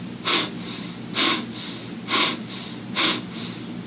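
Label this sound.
breathing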